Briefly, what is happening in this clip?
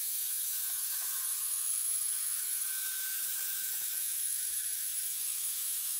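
Corded jigsaw running and cutting through a plywood sheet.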